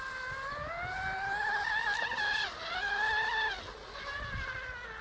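Radio-controlled F1 model racing boat's motor whining at high revs, its pitch climbing and falling twice as the throttle is opened and eased, then settling lower near the end.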